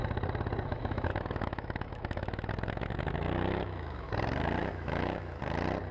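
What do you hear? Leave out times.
Turbocharged 26 hp Briggs & Stratton 724cc V-twin engine driving a lawn mower, running steadily.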